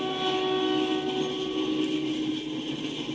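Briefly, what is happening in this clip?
Loaded freight cars rolling past with steady wheel-on-rail clatter. A train horn sounds over it in two long blasts.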